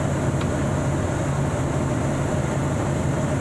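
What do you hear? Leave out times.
Light aircraft's piston engine and propeller droning steadily, heard inside the cockpit.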